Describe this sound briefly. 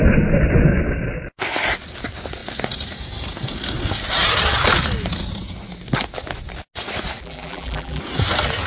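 Talaria electric dirt bike jumping a dirt kicker in three short clips.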